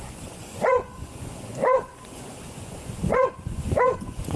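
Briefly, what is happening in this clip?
A dog barking: around ten short, high-pitched barks, often in quick pairs.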